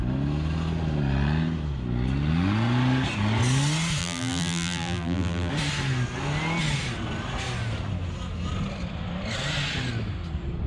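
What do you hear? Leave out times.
Off-road 4x4 engines revving hard while climbing steep mud slopes: the revs rise and fall over and over as the throttle is blipped and released.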